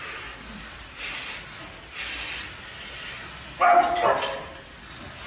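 A lifter's forceful breaths, then a short, loud, strained grunt about three and a half seconds in as he presses a maximal 310 kg bench press.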